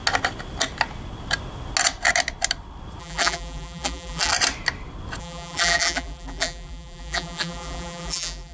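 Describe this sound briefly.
Steel combination wrench clicking and clinking against bolt heads and nuts as they are tightened by hand: a string of scattered sharp metallic clicks at no steady rhythm.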